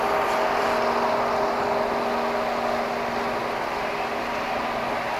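Steady machinery drone from the moored vessels, an engine or generator running, with a few held tones over a hiss; some of the higher tones fade out partway through.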